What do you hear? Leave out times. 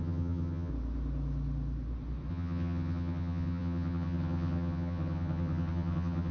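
Dutch barge's inboard diesel engine running steadily at cruising speed, a deep even drone.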